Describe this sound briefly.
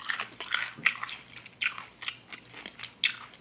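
Crispy fried chicken wings being bitten and chewed, a run of irregular crunches of the fried breading.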